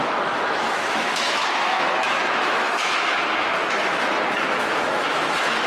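Ice hockey play in an arena: sticks and puck clacking and skates scraping the ice, with a few sharp knocks over a steady rink din.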